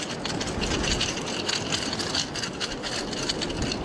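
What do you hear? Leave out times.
Surf washing over a rocky shore: a steady rushing noise with a low rumble, with many scattered short clicks and knocks throughout.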